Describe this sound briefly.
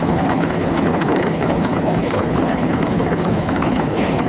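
Running noise inside a KiHa 31 diesel railcar at speed: a steady rumble of the diesel engine and wheels on the rails, with scattered short clicks.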